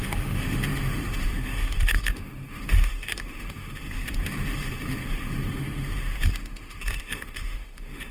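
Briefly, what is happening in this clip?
Mountain bike riding fast down a dirt and loose-stone downhill trail: a steady tyre rumble and chassis rattle over the rough ground, broken by frequent knocks.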